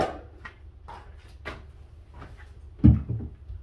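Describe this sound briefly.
Knocks, clicks and rustles of gear and bottles being handled among bags.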